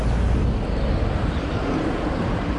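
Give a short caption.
Road traffic on a city street: a steady low rumble of passing vehicles.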